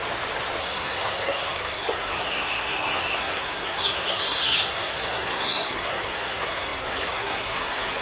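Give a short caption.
Creek water flowing with a steady rush, while songbirds call.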